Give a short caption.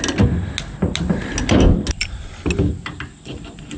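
Metal clicks and clanks as a steel C-frame U-joint press is handled and repositioned on a drive shaft yoke. The clicks are scattered.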